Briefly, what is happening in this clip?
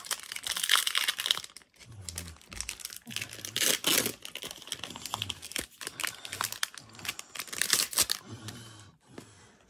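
Foil Pokémon booster pack wrapper being torn open and crinkled by hand, in three spells of crinkling with short pauses between.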